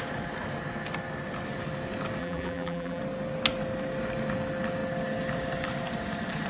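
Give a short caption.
Model electric train (an S set double-decker model) running along the layout track: a steady motor whine over a low rolling rumble.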